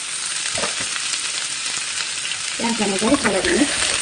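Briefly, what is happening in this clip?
Chopped red onions frying in smoking-hot mustard oil in a metal kadai.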